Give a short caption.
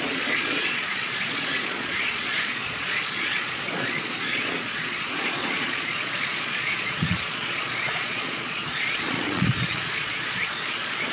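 Outdoor ambience.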